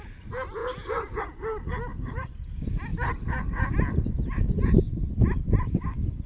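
Kangal shepherd dogs barking: a quick run of about eight barks, roughly four a second, about half a second in, then scattered further barks over a low rumbling noise.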